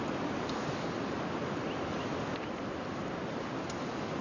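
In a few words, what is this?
river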